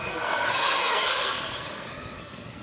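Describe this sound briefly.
Radio-controlled model jet flying past.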